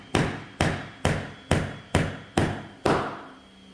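Small 8-ounce claw hammer striking a nail into a wooden board: a steady run of about eight sharp blows, roughly two a second, then a short pause and one last blow near the end, driving the nail until its head sits flush.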